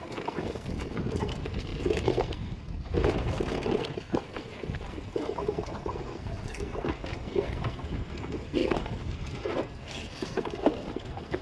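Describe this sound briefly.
Mountain bike on a rough, rocky trail: tyres rolling over rock and the bike rattling, a dense run of knocks and clatter.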